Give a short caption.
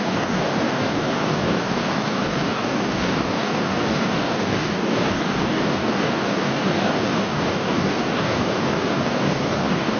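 Steady rush of a fast-flowing forest stream, an even, unbroken sound of running water.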